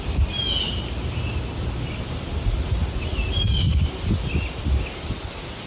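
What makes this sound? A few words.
bird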